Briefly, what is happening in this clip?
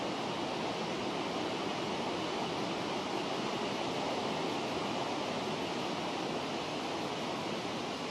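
Steady rush of a mountain stream and its falls in the gorge below.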